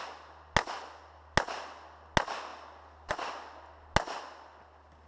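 Six 9mm shots from a Glock 34 competition pistol, fired at an even pace a little under a second apart, each followed by a short echo off the range berm.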